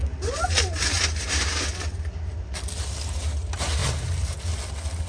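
Plastic bag crinkling and dry flakes rattling as hands rummage and scoop inside it, in irregular bursts over a steady low rumble.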